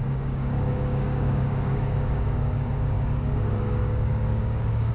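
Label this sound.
car engine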